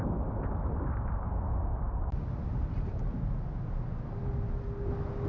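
Wind buffeting an action camera's microphone in a small open boat, a loud, steady rumble. A steady hum joins it about four seconds in.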